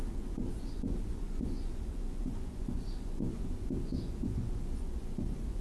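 Dry-erase marker writing on a whiteboard: a string of short, irregular taps and strokes of the marker tip, about two a second.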